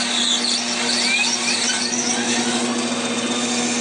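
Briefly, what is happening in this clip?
Bandsaw ripping a thick chestnut board along a curve: a steady motor hum under the rasp of the blade in the cut, with a squeal that wavers up and down in pitch.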